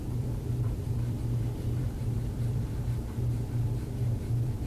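A steady low hum with a wavering, pulsing loudness.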